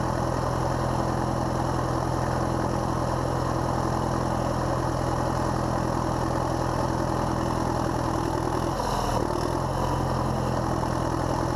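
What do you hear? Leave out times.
Caterpillar D7E bulldozer's diesel engine running steadily while the dozer pushes dirt, heard from on the machine.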